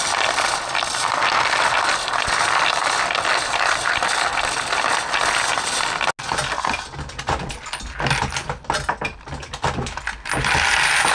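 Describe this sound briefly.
Rotating bowl feeders for 9mm reloading clattering steadily as they sort and tumble coated bullets and brass cases: a dense, continuous rattle of many small clicks of plastic and metal pieces.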